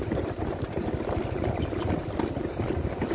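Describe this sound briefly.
Yamaha NMax 155 scooter's single-cylinder engine running as it rides over a rough dirt road. Scattered knocks and rattles come from the bumps.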